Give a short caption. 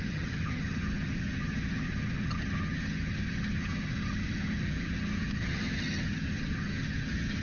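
An ATV engine runs steadily while riding.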